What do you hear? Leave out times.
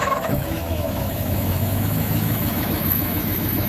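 1947 Ford flathead V8 firing up at once and running steadily, its first run after sitting for years.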